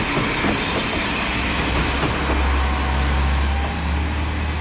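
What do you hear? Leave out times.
KiHa 47 diesel railcar passing close by: a steady low diesel engine hum under the rumble of the wheels.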